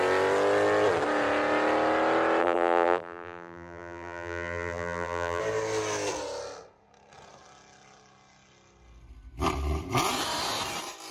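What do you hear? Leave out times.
W204 Mercedes C63 AMG's 6.2-litre V8 with long-tube headers, an X-pipe in place of the secondary cats and a resonator delete. It idles steadily.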